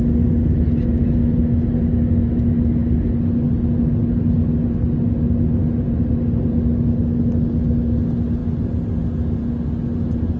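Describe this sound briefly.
Airbus A320 cabin noise during the climb: a steady drone of the engines and rushing air, with a steady low hum running through it, heard from a window seat over the wing.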